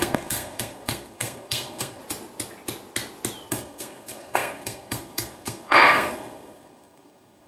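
Stone pestle pounding garlic cloves in a stone mortar: quick stone-on-stone knocks, about four a second, with a heavy strike at the start and another about five and a half seconds in.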